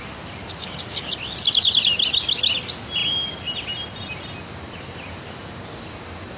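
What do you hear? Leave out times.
Small songbirds singing.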